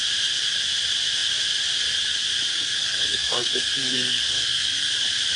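Steady, high-pitched drone of a chorus of insects, with faint pitched sounds for about a second around the middle.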